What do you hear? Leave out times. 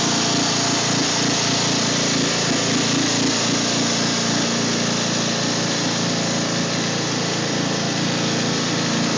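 Craftsman riding lawn mower's engine running steadily under load as the mower pushes through deep water, with the splashing and churning of its chained rear tyres in the water.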